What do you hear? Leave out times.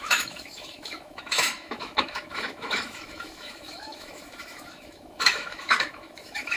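Dishes being hand-washed under a running tap: irregular clinks and knocks of plates, bowls and a metal grater against each other and the sink, over running water.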